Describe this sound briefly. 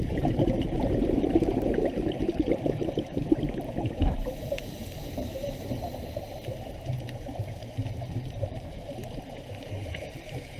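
Scuba diver's regulator breathing heard underwater through a camera housing.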